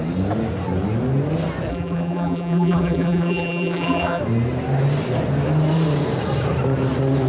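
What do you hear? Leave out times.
Mitsubishi Lancer Evolution's turbocharged four-cylinder engine revving hard and dropping back again and again as the car is thrown through tight turns on a dirt course.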